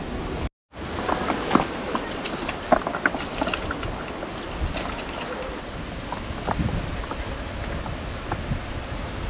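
Wind buffeting the microphone over the wash of sea surf on a rocky shore, with scattered light knocks. The sound cuts out completely for a moment about half a second in.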